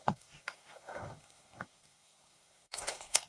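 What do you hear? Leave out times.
Crisp crackling and crunching of a freshly toasted cheese sandwich's crust as it is handled and pulled apart.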